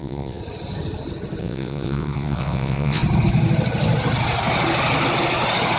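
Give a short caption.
Large multi-cylinder MAN engine running steadily.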